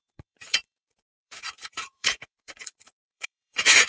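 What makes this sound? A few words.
metal handling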